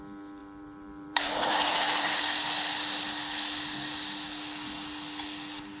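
Steady electrical hum from an electric hob, then, about a second in, a sudden sizzle as berry puree goes into the hot saucepan, slowly fading.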